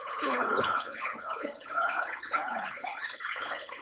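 Chicken pieces bubbling and sizzling in a sweet soy sauce braise in a wok, an irregular wet crackle.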